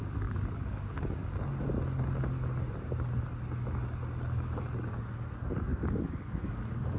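Car driving slowly on a paved street with the window open: a steady low engine hum and tyre rumble, with wind buffeting the microphone in irregular gusts.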